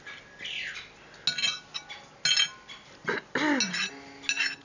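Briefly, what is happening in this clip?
Metal cutlery scraping and clinking against a ceramic dinner plate as the last of the food is scraped up. A few squeaky scrapes come first.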